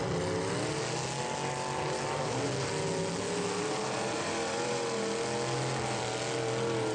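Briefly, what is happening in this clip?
Demolition derby cars' engines revving hard, several at once, their pitch climbing and falling continuously.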